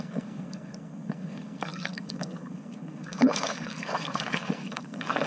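Water splashing as a speckled trout is released by hand back into shallow bay water: a sudden loud splash about three seconds in, then more splashing near the end.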